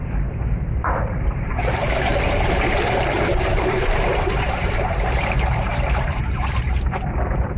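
Plastic tarp and dry banana leaves rustling and crinkling as they are handled, a steady rustle for about five seconds starting about two seconds in, after a short sharp crinkle about a second in, over a low rumble.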